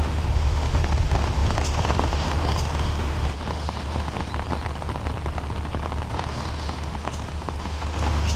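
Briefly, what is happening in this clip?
Steady rain falling.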